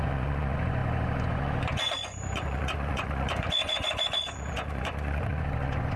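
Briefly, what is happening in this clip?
The engine of a tracked solar pile driver runs steadily.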